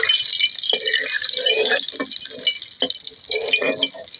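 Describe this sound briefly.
Hot oil sizzling and crackling in a metal kadai while a metal spatula stirs and scrapes through it.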